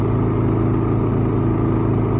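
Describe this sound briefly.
Mack dump truck's diesel engine running steadily, loud and close.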